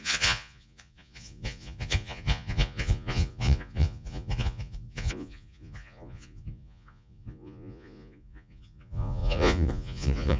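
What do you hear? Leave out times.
Gloved hands tearing and crushing the cooked body of a king crab, its shell and cartilage crackling and snapping.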